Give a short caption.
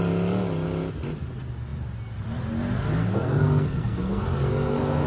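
Ford mud truck engine revving in repeated surges, its pitch climbing and dropping again and again, over a steady low engine drone.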